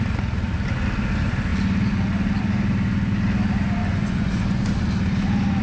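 ATV engine running steadily at low trail speed, a constant drone that eases off slightly about half a second in and then holds.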